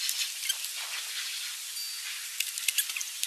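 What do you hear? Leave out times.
Thin plastic tubing being handled and fed along a motorcycle's frame under the fairing: scattered light clicks and crackles over a steady hiss.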